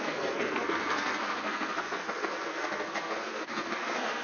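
HO-scale Proto 2000 EMD GP30 model diesel locomotive running on sectional track: a steady whir of its motor and gearing, with light clicks as the wheels cross the rail joints.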